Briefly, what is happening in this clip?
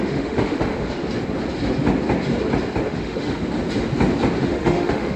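Seibu Ikebukuro Line stainless-steel electric commuter train pulling into the platform: steady rumble of the wheels with repeated clicking over rail joints.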